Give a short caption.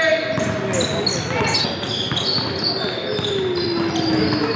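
Busy gym court: basketballs bouncing on a hardwood floor.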